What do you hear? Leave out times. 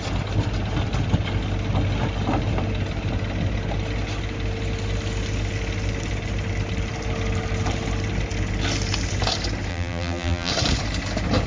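Diesel engine of a Bull SuperSmart backhoe loader running steadily as the machine digs hard, stony soil. Its bucket scrapes and rattles through rock and dirt several times.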